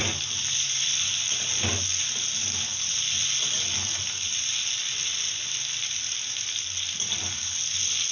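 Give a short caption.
Pigeon meat and potato pieces sizzling as they fry uncovered in oil in a kadhai, with a steady hiss throughout. A metal spatula scrapes and knocks against the pan now and then as the pieces are stirred.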